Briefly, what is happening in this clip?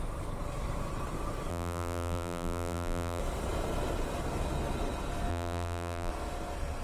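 Yamaha XTZ 150 single-cylinder motorcycle running while being ridden, under a steady low rumble.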